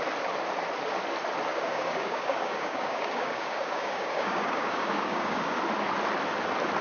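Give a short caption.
Shallow rocky stream rushing over stones and small cascades, a steady hiss of flowing water.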